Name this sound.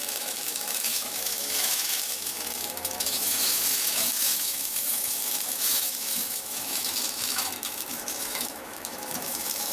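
frying sausages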